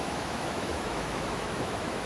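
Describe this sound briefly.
Fast-flowing river water rushing in a steady, even noise.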